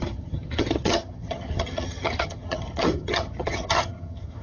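Irregular clicks and light knocks of hard plastic as a G scale model caboose's body and roof are handled and pulled apart.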